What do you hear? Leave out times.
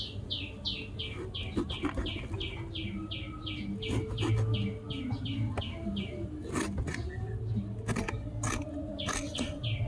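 Small knife cutting a green ball eggplant into wedges on a wooden board, with sharp knocks of the blade on the wood.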